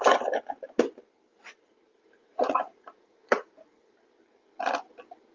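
A series of short plastic clicks and knocks from handling a single-serve coffee maker: a plastic cup set on its drip tray, the lid closed and the machine switched on.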